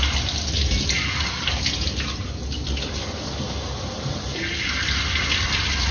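Kitchen tap running into a stainless steel sink, the water splashing over a hand held in the stream and onto the steel; the splash changes a few times as the hand moves in and out of the stream.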